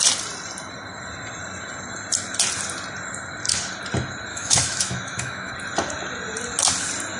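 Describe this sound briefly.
A pot of water at a rolling boil, bubbling steadily, with irregular sharp clicks and splashes as string-tied stuffed crabs are dropped into it one at a time.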